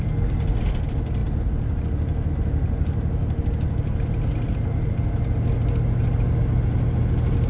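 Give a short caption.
Car driving, heard as a steady low rumble of engine and road noise.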